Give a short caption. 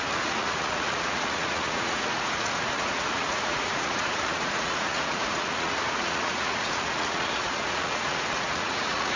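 Steady rain falling on a roof overhead and a wet concrete deck: a dense, even hiss.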